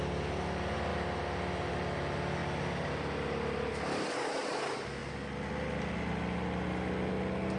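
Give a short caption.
An engine running steadily.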